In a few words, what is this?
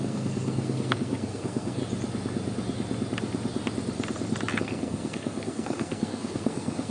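engine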